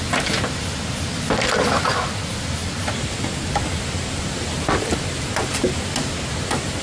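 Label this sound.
machete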